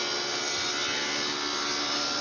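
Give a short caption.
Spindle moulder running, its spinning cutter shaping a wooden workpiece: steady machine tones over the noise of wood being cut.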